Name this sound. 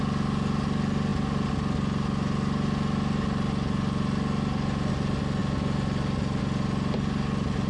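engine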